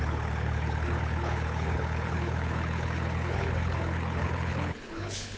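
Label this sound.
truck engine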